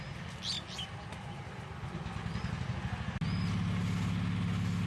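An engine running steadily with a low, even hum; it becomes louder about three seconds in.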